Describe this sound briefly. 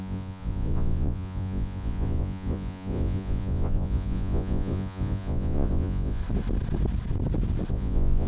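Wind buffeting the camera's microphone.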